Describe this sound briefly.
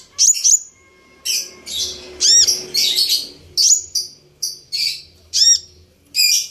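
Male Van Hasselt's sunbird (kolibri ninja) calling.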